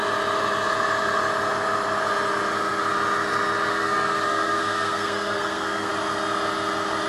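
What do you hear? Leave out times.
Aerocruiser SA-1100 hovercraft's engine and fan running steadily at high revs while under way.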